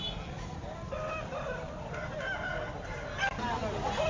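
A rooster crowing, drawn out in several pitched segments, over a steady low background rumble.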